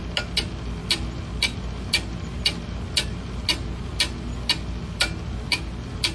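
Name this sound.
ticking clockwork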